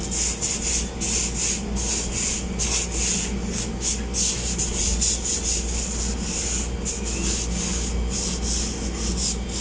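Paper towel wiping the underside of a kitchen wall cabinet: faint, repeated rubbing strokes as the surface is cleaned and dried.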